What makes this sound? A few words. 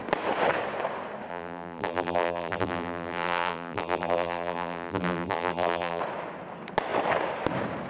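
firework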